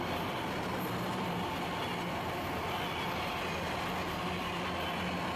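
Freight train of tall autorack cars rolling past close by: a loud, steady noise of steel wheels running on the rails.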